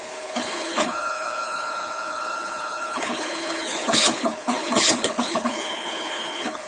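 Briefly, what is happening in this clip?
Mitsubishi CP-K60DW dye-sublimation printer printing a 4x6 photo.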